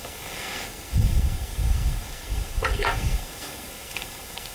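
Low knocks and a sharp click of handling noise, with faint room tone around them.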